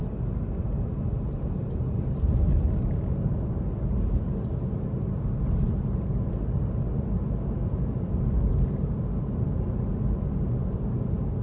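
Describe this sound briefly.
Car cabin noise while driving: a steady low rumble of engine and road noise heard from inside the car.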